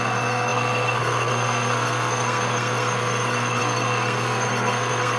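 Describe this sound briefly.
Metal lathe running at a steady speed, its motor and gearing giving a constant low hum with a few steady higher whines, while a hand-ground high-speed steel tool takes a light cut on the spinning workpiece.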